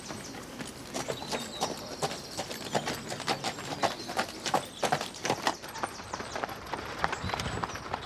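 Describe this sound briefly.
Hooves of a pair of horses drawing a carriage clip-clop along a dirt track.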